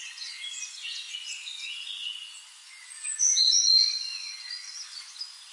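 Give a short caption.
Small birds chirping and warbling in four short bouts of high, thin calls, with quieter twittering between them.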